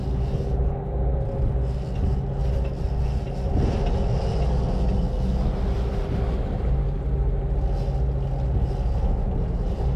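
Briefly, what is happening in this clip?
A sportfishing boat's engines running steadily with a low, even hum, with water churning along the hull and in the wake.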